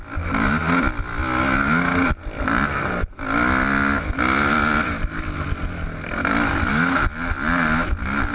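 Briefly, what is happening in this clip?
Race quad's engine revving up and falling back again and again as it is ridden hard over a rough dirt track, with frequent knocks and rattles from the ground and buffeting on the mounted camera.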